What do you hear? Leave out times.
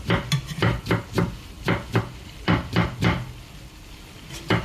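Kitchen knife chopping onion on a wooden cutting board.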